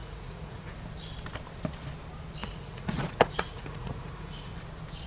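Small clicks and taps of a soft plastic nursery pot and potting soil being handled with gloved hands while the soil is firmed around a seedling, the sharpest click a little past halfway. Faint high chirps come and go in the background over a steady low hum.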